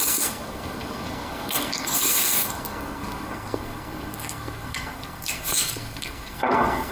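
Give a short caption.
A metal fork clinking and scraping against a ceramic plate of fettuccine, with chewing between the clinks.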